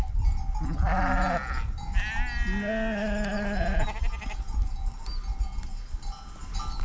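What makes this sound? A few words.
sheep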